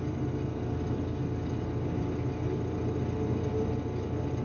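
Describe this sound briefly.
JR Kyushu 787 series electric train heard from inside the car: a steady low hum with an even electrical whine.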